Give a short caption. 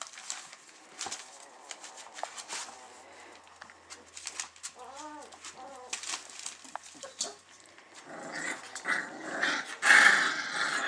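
24-day-old Weimaraner puppies growling and whimpering in play.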